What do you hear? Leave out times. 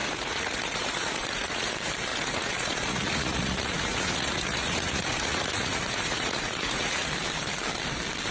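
Steady rain falling on pavement, a dense even patter. A low rumble of distant traffic swells and fades a few times underneath it.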